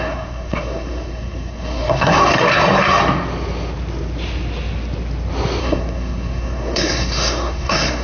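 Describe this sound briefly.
A metal spoon stirring a thick, sticky date and fig compote in a stainless steel sauté pan, scraping the pan in two stretches over a light simmering sizzle as the sauce reduces.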